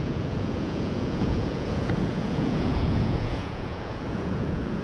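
Whitewater rapids of a steep creek rushing around a kayak as it runs through them: a loud, steady wash of water, heaviest in the low end.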